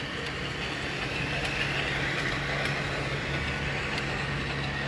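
A steady low motor hum over outdoor background noise, with a few faint clicks.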